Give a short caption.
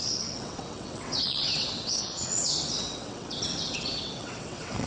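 Birds chirping in short, repeated high calls over a steady outdoor background hiss.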